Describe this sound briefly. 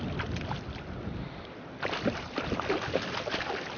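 River water running, with irregular splashes and sloshing that come and go in short bursts.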